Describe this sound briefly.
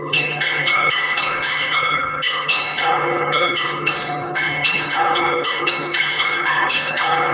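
Russian Orthodox church bells rung by hand from ropes: a row of small bells struck rapidly in a continuous ringing pattern.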